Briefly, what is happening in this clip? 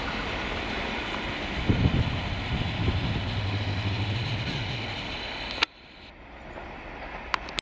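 Passenger express train's coaches running away down the line, wheels rattling steadily on the rails.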